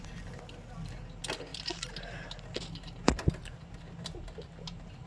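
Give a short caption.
Irregular metallic clicks and taps from a ratchet wrench and spark-plug socket as a new spark plug is threaded in and tightened by feel.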